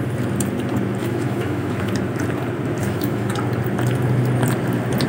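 Dachshund gnawing a chew stick: faint crunching and scattered small clicks of teeth on the stick.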